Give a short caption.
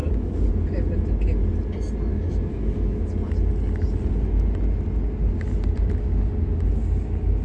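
Steady low rumble of a car's engine and tyres on a paved road, heard from inside the cabin while driving, with a faint hum running underneath.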